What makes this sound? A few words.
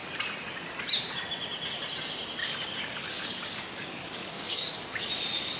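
insects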